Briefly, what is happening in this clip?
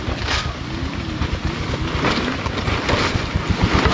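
Underbone motorcycle's small single-cylinder engine running, with wind buffeting the microphone.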